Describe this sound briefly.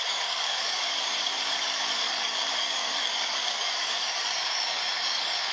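Dirt bike engine revving up through the gears.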